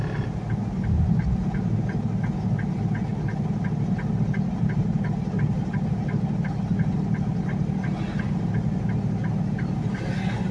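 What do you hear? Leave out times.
Steady engine and road drone heard inside a semi truck's cab on the highway, with a fast light ticking that comes and goes.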